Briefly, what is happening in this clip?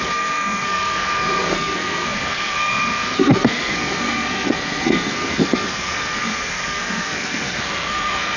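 Steady whirring hiss with a constant high whine inside the cockpit of a stationary Peugeot 206 rally car, broken by a few short knocks.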